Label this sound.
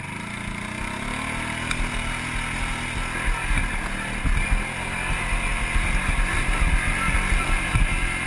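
ATV engine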